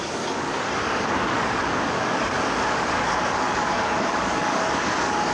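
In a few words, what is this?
construction machinery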